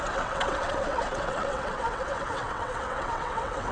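Sur-Ron electric dirt bike on the move: a steady, slightly wavering electric motor whine over a continuous rushing noise.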